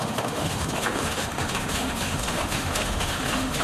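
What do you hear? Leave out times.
White vinegar gushing steadily from a plastic gallon jug into a plastic pail, splashing around a submersible pump sitting in the bottom.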